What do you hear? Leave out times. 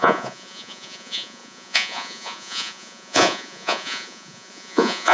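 Objects being handled on a metal workbench top: a scattering of sharp knocks and clatters.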